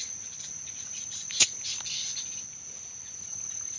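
Insects buzzing in a steady high-pitched drone in the bamboo, with faint scattered crackles and one sharp click about one and a half seconds in.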